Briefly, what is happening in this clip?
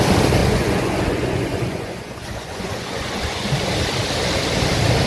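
Mediterranean waves breaking and washing up a beach.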